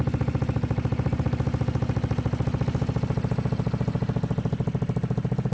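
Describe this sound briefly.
A 2020 Vespa GTS 300 HPE's single-cylinder four-stroke engine idling steadily through a Scorpion Red Power aftermarket exhaust.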